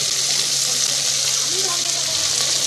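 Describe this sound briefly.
Fish steaks frying in oil in an electric rice cooker's inner pot.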